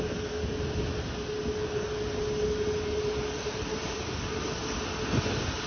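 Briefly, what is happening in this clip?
Airbus A380 taxiing past close by, its Rolls-Royce Trent 900 jet engines running at low taxi power: a steady whine over a broad rumble.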